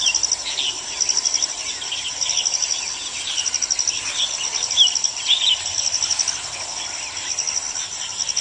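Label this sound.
insects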